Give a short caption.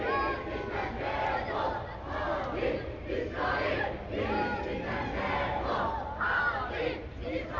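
A crowd of many voices shouting together, loud and coming in repeated surges.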